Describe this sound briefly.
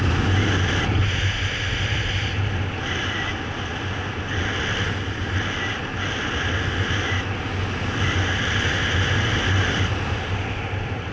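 Wind rushing over the microphone of a camera on a paraglider in flight: a steady airflow noise that swells and eases, with a faint high whistle coming and going.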